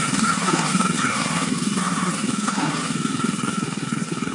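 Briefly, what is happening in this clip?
Small gasoline engine of a walk-behind airless line-striping machine running steadily while it paints parking stripes, with a high hiss above it that comes and goes.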